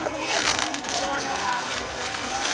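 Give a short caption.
Latex modelling balloon rubbing and squeaking as it is twisted into a balloon dog, over background crowd chatter.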